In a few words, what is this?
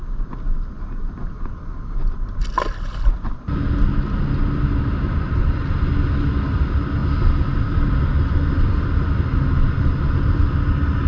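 motor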